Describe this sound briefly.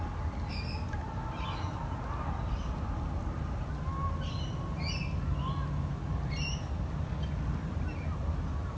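Birds chirping now and then: short high calls scattered through, over a faint steady low rumble.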